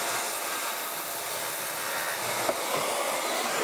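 Makita circular saw running steadily at full speed, trimming the end off a hardwood broom handle.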